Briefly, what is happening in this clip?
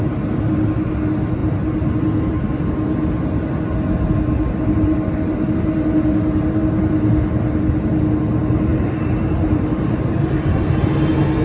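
Jet engines of a Boeing 777-300ER (GE90 turbofans) running steadily with a constant whine.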